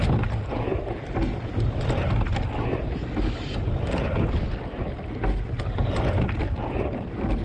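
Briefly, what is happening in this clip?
Water rushing and splashing along a racing single scull as it is rowed, with oar blades working the water and wind on the microphone.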